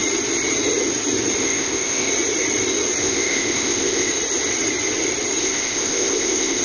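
Steady rushing noise of the Düden waterfall's falling water, heard from a rock tunnel behind the falls.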